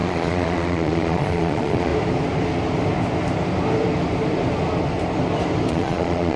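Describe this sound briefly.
Kawasaki–CRRC Qingdao Sifang CT251 metro train running through a tunnel, heard from inside the passenger car: a steady rumble of wheels on rail with a steady hum over it.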